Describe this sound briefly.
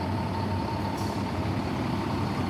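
A fire engine running steadily.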